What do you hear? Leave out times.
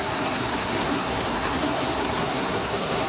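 Tractor-mounted reaper at work: the tractor engine running steadily under a fast, even mechanical clatter from the machine.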